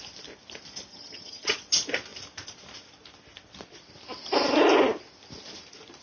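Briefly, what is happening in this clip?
Shih Poo mother dog licking and nuzzling her newborn puppies: soft wet licks and small clicks.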